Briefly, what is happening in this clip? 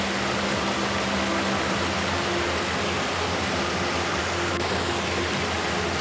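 Steady rushing hiss of a waterfall, water falling into a pool, with a few faint steady tones underneath.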